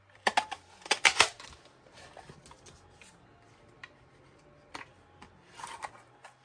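Handheld square paper punch pressed down through card stock: a quick run of sharp clacks about half a second in, then softer clicks and paper rustling as a card is slid into the punch.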